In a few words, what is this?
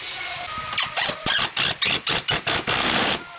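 impact driver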